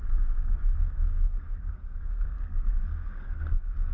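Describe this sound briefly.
Downhill mountain bike descending a rough trail, heard through an action camera's microphone: a continuous low rumble of wind and vibration buffeting the mic over tyre noise on dirt, with occasional sharp knocks as the bike hits roots and rocks.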